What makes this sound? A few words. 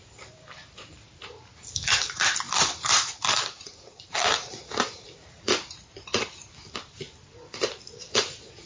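chalk eating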